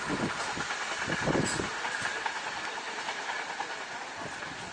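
Train running on the rails: a steady rushing hiss with a few wheel knocks in the first two seconds, slowly fading.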